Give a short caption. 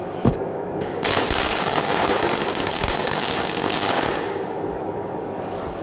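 A single sharp click.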